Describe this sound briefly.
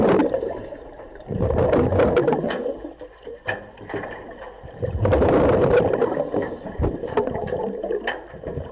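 Diver breathing underwater through a regulator.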